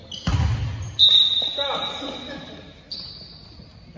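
A basketball bouncing on a hardwood gym floor, with a deep thud about half a second in. About a second in comes a sharp, loud sound followed by a high shrill tone that lasts about two seconds and fades, and there are shouting voices, all echoing in the large hall.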